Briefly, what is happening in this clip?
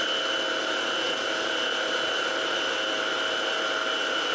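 Small electric mini food processor motor running steadily with a constant whine, blending garlic and egg white while oil is drizzled in to emulsify it into a garlic dip.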